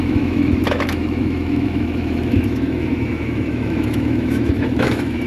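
International Harvester B414 tractor's 2.3-litre four-cylinder gasoline engine running at a steady speed while the loader is worked, with a couple of brief clanks, one about half a second in and one near the end.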